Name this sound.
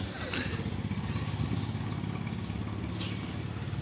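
engine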